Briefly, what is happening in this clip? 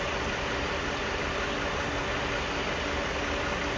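Loud, steady drone of a running engine or turbine with a constant hum and no change in pitch throughout.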